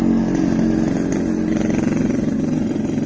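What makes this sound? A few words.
vehicle engine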